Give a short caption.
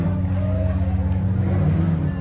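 Several demolition derby cars' engines running hard together in a dirt arena.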